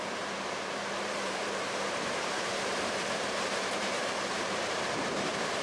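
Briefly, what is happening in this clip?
Wind rushing through bare trees, a steady rushing that slowly grows louder.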